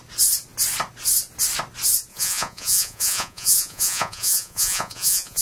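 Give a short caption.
Straight razor stropped on a hanging leather strop.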